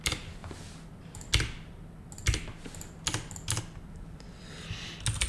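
Computer keyboard being typed on: separate keystrokes at irregular intervals, with a quick cluster near the end.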